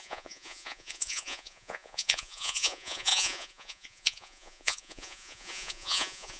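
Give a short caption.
A person biting into and chewing crunchy fried food close to the microphone.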